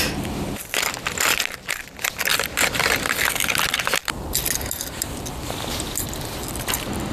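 Plastic lure packaging crinkling and crackling as it is handled and torn open: a quick, irregular run of sharp rustles and snaps for a few seconds that stops about two-thirds of the way in, leaving a steady background hiss.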